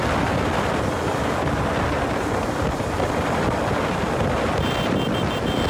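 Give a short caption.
Heavy wind buffeting the microphone of a motorcycle riding at about 100–110 km/h, with the engine and tyre noise underneath. The rush is steady and even, with no breaks.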